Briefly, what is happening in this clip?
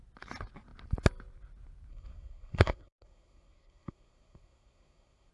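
Hands working the pulled-back insulation carpet against the car's metal body: rustling and scraping with several sharp knocks.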